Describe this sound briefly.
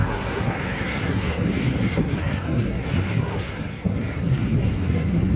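Miniature gas-turbine engine of a radio-controlled model jet in flight.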